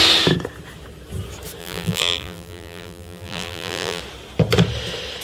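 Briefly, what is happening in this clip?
A table saw runs and cuts through laminated birch plywood in two long spells.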